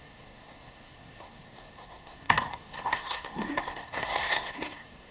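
A small sketchbook being picked up off the craft mat and handled: a sharp click about two and a half seconds in, then a couple of seconds of paper and tissue-paper rustling and crinkling, with another light click near the end.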